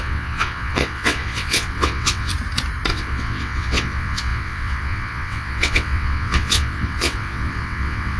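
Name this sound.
chip removal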